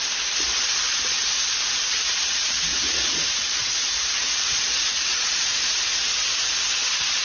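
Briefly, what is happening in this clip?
Mutton pieces sizzling in hot oil with browned onions in an electric frying pan, turned with a spatula.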